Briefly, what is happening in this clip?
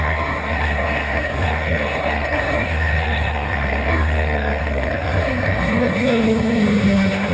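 Suzuki GSX-R600's inline-four engine heard from a camera mounted on the bike.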